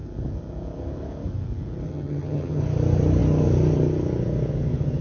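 A road vehicle's engine running, a low rumble with a steady hum that grows louder about two and a half seconds in and stays loud.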